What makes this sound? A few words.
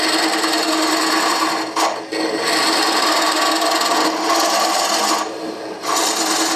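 wood lathe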